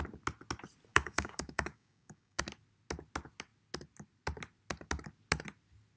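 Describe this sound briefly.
Typing on a computer keyboard.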